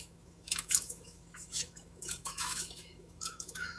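A person chewing food close to the microphone: faint, irregular wet mouth clicks and smacks. Near the end comes a short, steady sucking sound as she draws a thick milkshake up through a straw.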